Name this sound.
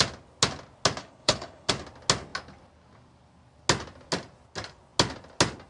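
hand tool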